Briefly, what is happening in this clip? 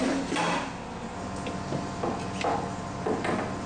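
Scattered clanks and knocks of metal parts and tools being handled in a car's engine bay, over a steady background hum.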